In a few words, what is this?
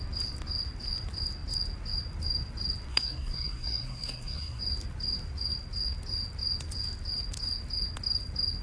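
cricket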